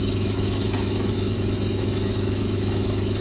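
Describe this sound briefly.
Electric suction pump of an ENT aspirator running with a steady hum, the vacuum source for drawing fluid out of the nasal sinuses.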